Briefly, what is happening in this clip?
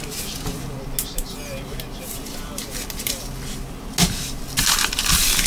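Gloved hands handling trading cards and their packaging: rustling and crinkling.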